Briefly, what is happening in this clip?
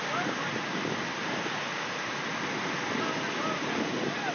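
Outdoor roadside ambience: wind on the microphone and road noise, with an indistinct murmur of people talking.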